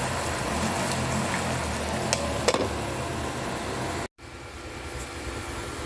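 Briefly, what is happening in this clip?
Sausages cooking in a pan of bubbling water and fat, a steady sizzle over a low hum.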